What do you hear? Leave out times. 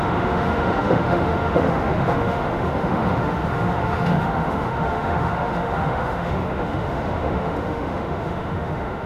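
Tokyo Metro 16000 series electric train running along the track: a steady rumble of wheels on rails.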